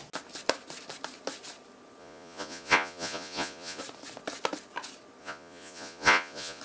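Hand kneading wheat flour and warm water into dough in a plastic bowl: irregular crackly rubbing and squishing with light knocks against the bowl, two louder ones about two and a half seconds in and near the end.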